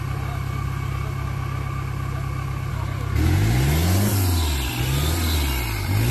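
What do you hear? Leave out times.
Off-road pickup's engine holding a steady speed.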